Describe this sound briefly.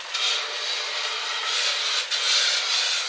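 Handheld fire extinguisher spraying with a hiss, in about three long bursts with brief breaks between.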